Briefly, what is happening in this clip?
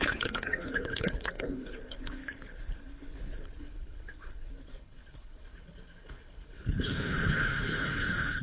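A scuba diver breathing through a regulator underwater: a hissing inhale through the demand valve.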